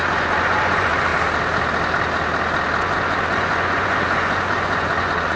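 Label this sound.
truck engine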